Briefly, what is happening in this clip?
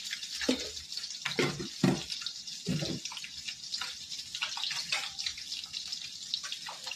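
Fish pieces frying in hot oil in a kadai: a steady sizzle full of quick crackles and spits.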